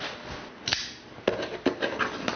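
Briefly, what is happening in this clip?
Packing foam and a cardboard box rustling and scraping as a new machine vise is unpacked.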